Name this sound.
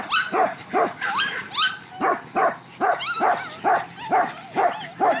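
dog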